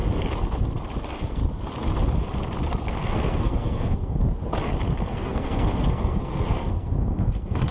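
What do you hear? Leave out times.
Mountain bike descending a gravel downhill trail at speed: steady wind buffeting the camera microphone over the rumble and rattle of tyres and bike on loose stones.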